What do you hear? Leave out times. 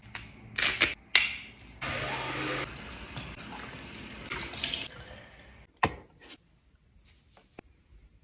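Bathroom tap running into a sink, with water splashing as someone washes their face, and a few sharp clicks and knocks in between.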